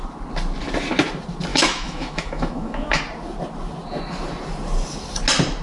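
Pencil scratching on drywall while an outline is traced around a small wall plate, with scattered short strokes and a few sharp clicks; the loudest clicks come about one and a half seconds in and near the end.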